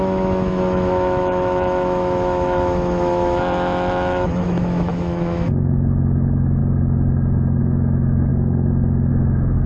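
Open-wheel race car's engine heard from the cockpit, running at steady revs with its pitch easing down slowly. About halfway through it turns abruptly into a lower, duller steady drone.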